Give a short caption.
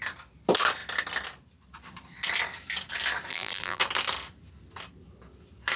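Aerosol spray-paint can being shaken in bursts, the mixing ball rattling and clinking inside it.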